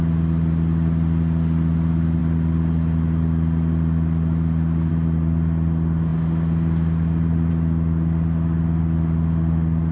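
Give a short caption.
Saab 340 cabin noise in flight: the turboprop engines and propellers give a loud, steady drone with a strong low hum.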